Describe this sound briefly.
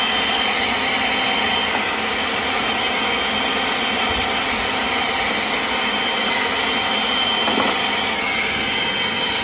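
Leaf blower running steadily: a constant rush of air with a faint steady whine on top.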